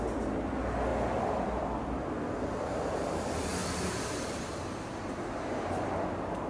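Steady rushing, wind-like noise, with a brief brighter hiss about three and a half seconds in.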